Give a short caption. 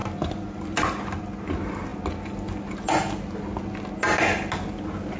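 Metal spoon knocking and clinking against a stainless steel pot while stirring chicken pieces.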